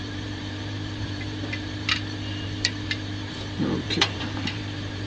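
Hot air rework gun's blower running with a steady hum and rush of air while it heats a shorted MOSFET to desolder it. A few small sharp clicks come about one and a half to two and a half seconds in, and a brief spoken "okay" near the end.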